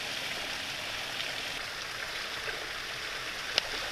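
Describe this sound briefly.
Small stone waterfall splashing steadily into a pond.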